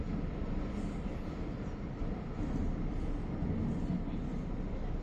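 Cabin noise of an MTR M-Train running in a tunnel, heard from inside the car: a steady running noise, mostly low in pitch.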